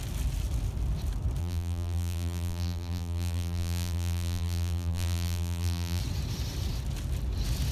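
Steady low road rumble inside a moving car at highway speed, with blowing rain hitting the windshield as an uneven hiss over the top.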